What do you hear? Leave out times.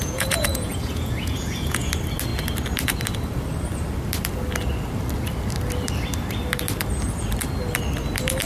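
Gray squirrel gnawing dried corn kernels: irregular sharp crunching clicks, some in quick little clusters. Faint short bird chirps sound in the background.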